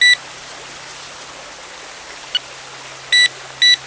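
Garrett Pro Pointer pinpointer giving short high beeps as it is switched on and off: one beep just after the start, a small click in the middle, then two beeps about half a second apart near the end.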